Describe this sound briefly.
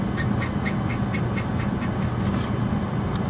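Copic Sketch marker's brush nib stroking back and forth on smooth blending card while colouring.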